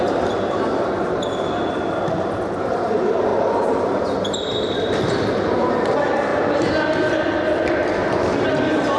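A futsal ball being kicked and bouncing on a sports-hall floor, under a steady hubbub of players' shouts and voices echoing in the large hall. A few short high squeaks are heard.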